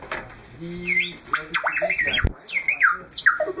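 R2-D2 astromech droid sounding its beeping, whistling voice through its speaker: a low beep about a second in, then a quick string of chirps that rise and fall, with a sharp click midway.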